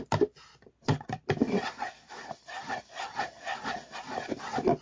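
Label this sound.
paper cup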